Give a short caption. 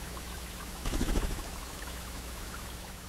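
Blue jay bathing in a shallow stream pool.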